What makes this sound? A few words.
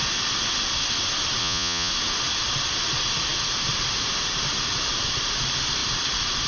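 waterfall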